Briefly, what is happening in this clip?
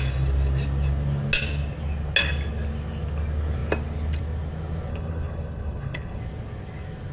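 Metal fork and spoon clinking against a plate and a small glass bowl while eating.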